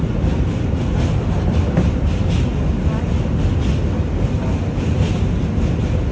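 New York City subway train running across a steel bridge, heard from inside the car: a steady, loud rumble of wheels on rails, with faint ticks at even spacing.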